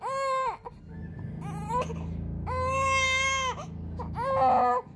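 Baby girl crying in four wails, the longest about a second, while her face and ears are massaged with oil.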